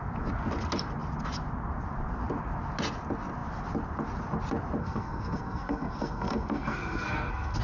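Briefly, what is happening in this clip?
Irregular light clicks and knocks of a screwdriver and metal bracket against a hard plastic motorcycle trim panel as a screw is worked in by hand, over a steady background hiss.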